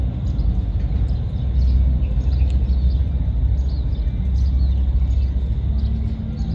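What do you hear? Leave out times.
Outdoor background: a steady low rumble with scattered faint bird chirps.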